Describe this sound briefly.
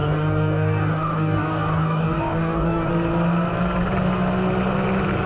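Side-by-side UTV engine running at a steady speed under way, heard from inside the cab, its pitch held nearly level throughout.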